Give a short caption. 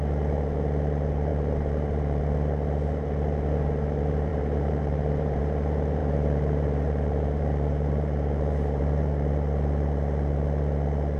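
Zetor 10145 tractor's diesel engine running steadily at road speed while towing a loaded 8 m³ slurry tanker, a constant loud drone with no change in revs.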